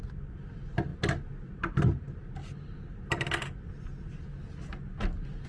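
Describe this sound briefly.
An old extension cord being handled on a table: several short knocks and scrapes as its plastic socket and coiled cable are moved and laid down, over a steady low hum.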